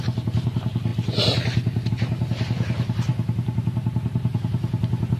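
Single-cylinder diesel engine of a walking tractor running steadily while the machine stands still, a fast even chug of about nine or ten beats a second. A short scuffing noise cuts in about a second in.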